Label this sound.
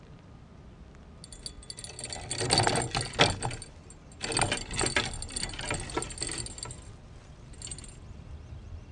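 fishing reel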